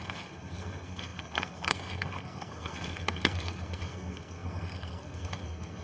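A few sharp knocks or clicks, the loudest about one and a half seconds in and about three seconds in, over a steady low hum.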